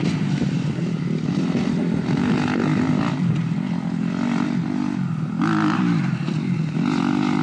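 Suzuki RM-Z motocross bike's four-stroke single-cylinder engine heard at a distance, revving up and easing off again and again as the rider runs the track, its pitch rising and falling several times.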